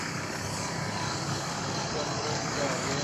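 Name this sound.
outdoor ambience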